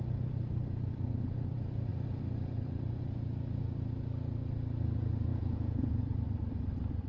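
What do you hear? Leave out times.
Motorcycle engine running under way while riding.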